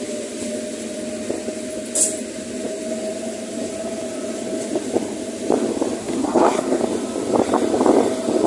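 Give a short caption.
Heritage train pulled by an FS D.445 diesel locomotive, heard from aboard a 1959-type coach: a steady running hum with a constant whine.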